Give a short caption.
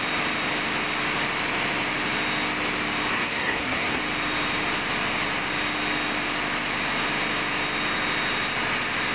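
Ship's auxiliary diesel generator sets running in the engine room: a loud, steady machinery din with a few constant whining tones over it.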